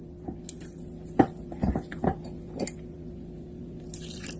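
Silicone spatula stirring thick muffin batter in a glass bowl: a few soft, wet squishing strokes and light knocks against the glass. About four seconds in, liquid is poured into the batter from a glass measuring cup.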